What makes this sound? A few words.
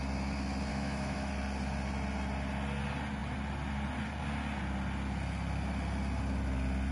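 skid steer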